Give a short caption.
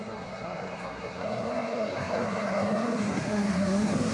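Rally car engine revving hard as it approaches and passes.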